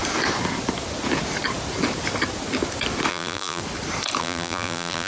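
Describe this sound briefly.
A person chewing a mouthful of chicken sandwich.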